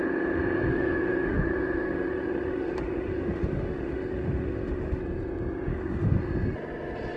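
Electric radio-controlled semi truck driving over dirt while towing a loaded lowboy trailer: a steady whine over a low rumble. The lower part of the whine stops about six and a half seconds in.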